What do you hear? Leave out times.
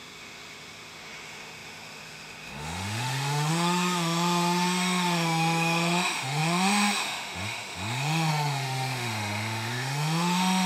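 Two-stroke chainsaw running at a steady pitch and fairly quietly.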